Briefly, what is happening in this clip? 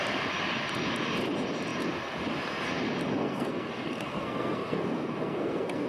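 Airbus A380-800's four jet engines at takeoff thrust, a loud, steady rumbling roar as the aircraft lifts off and climbs away.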